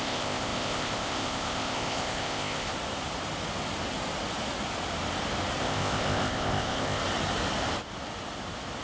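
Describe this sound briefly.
Steady roar of the flooded Kennebec River's high water rushing over a dam spillway and churning in whitewater.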